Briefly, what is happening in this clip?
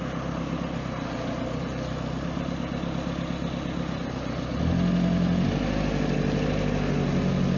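A Terex 2306 telehandler's Perkins 700 Series four-cylinder diesel engine running, its speed rising and falling several times.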